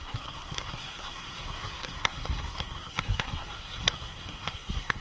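Daiwa Aird Coastal baitcasting reel being cranked, with irregular mechanical clicks and creaks, over a low rumble of wind and waves.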